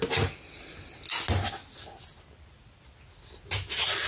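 A product box and its packaging being opened and handled by hand: a few sharp clicks and scrapes in the first second and a half, then a longer rustle near the end.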